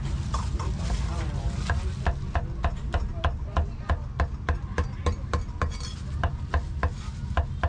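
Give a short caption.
Cleaver chopping meat on a thick round wooden chopping block.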